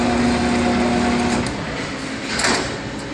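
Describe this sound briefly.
Electric drive motor of a South Bend heavy-duty lathe humming as the spindle is run from the push-button station.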